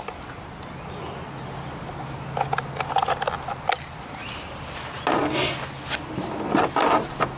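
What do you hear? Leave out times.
Clicks and clacks of an AR-12 semi-auto 12-gauge shotgun being handled and loaded, with shotshells being pushed home.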